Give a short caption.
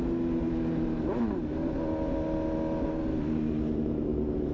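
BMW S1000RR's inline-four engine heard from the rider's seat.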